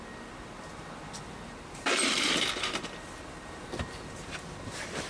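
One sudden loud clattering impact about two seconds in, ringing briefly, followed by a few faint knocks.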